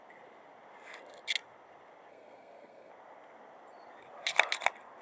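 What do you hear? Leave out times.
A few sharp clicks over steady faint outdoor hiss.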